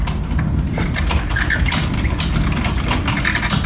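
Small irregular ticks and scratches of fingers working a thread wrap on a fishing rod blank, with a few sharper clicks about two seconds in and near the end, over a low steady hum.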